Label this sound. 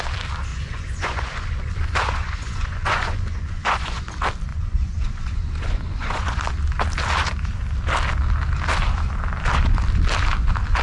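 footsteps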